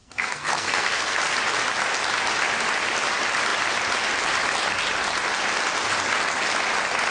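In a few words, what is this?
audience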